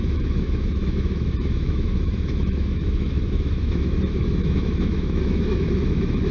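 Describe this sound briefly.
Motor jigger running steadily along the rails, its small engine holding an even, unchanging note.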